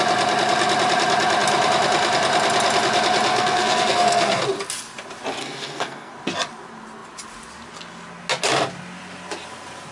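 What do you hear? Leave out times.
Electric domestic sewing machine stitching at a steady speed.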